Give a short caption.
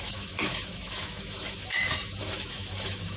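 A spatula stirring and scraping through fenugreek-leaf masala frying in oil in a pan, working in just-added chilli powder and garam masala.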